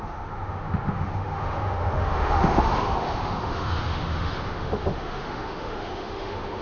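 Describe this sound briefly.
A vehicle passing.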